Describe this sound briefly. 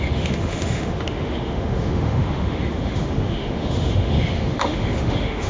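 Outdoor ambience: scattered short bird chirps over a steady low background rumble.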